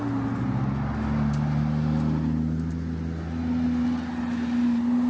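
Supercars rolling past at low revs with a steady engine drone; a Lamborghini Revuelto's V12 is loudest as it passes close, about three and a half seconds in.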